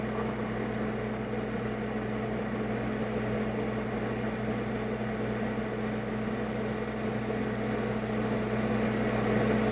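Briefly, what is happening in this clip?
TIG welding machine giving a steady low electrical hum, both while the arc is lit and after it goes out.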